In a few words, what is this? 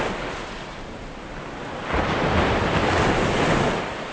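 ocean waves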